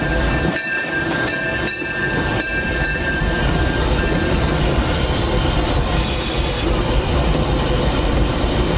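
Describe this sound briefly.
Steam locomotive C.K. Holliday running, heard from the cab: a steady rumble throughout.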